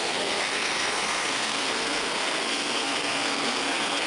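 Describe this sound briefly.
Battery-powered Plarail toy trains running on plastic track: a steady whirring of their small electric motors and gears, with the wheels of the freight wagons rolling along the track.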